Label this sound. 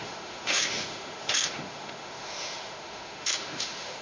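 ratchet wrench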